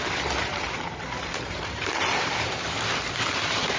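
Rustling of mustard-green leaves and stems being handled by hand in a garden bed, with a sharp click about one and a half seconds in and louder rustling from about two seconds in.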